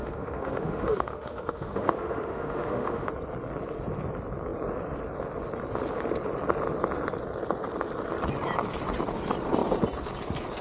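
Onewheel rolling along a dirt forest trail: a steady rumble of the tyre on the ground with many small crackles from leaves and twigs under it.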